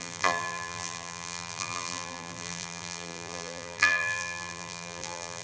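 Sliced onions sizzling steadily in hot oil in a wok while being stirred with a spatula. The utensil strikes the pan sharply twice, about half a second in and again at four seconds, each time with a brief ringing clang, and taps it lightly once near two seconds.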